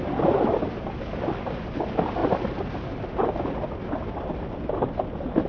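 Wind rushing and buffeting over the microphone of a 2021 Harley-Davidson Forty-Eight ridden at highway speed, in uneven gusts, with the low rumble of its 1200cc Evolution V-twin and road noise underneath.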